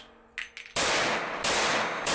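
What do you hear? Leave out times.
Desert Eagle .357 Magnum pistol firing in an indoor range: a quick string of shots.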